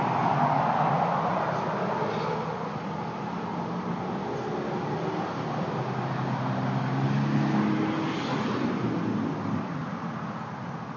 Denson Dr, Austin, TX, USA - Automobiles, Fence Construction
Recorded on my Zoom H4N.
Foreground is car traffic on a lazy Saturday, along with a fence being constructed nearby. Some emergency vehicles in the distance.